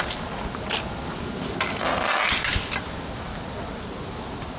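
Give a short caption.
Hockey sticks clacking and scraping on asphalt and against each other as two inline skaters play road hockey.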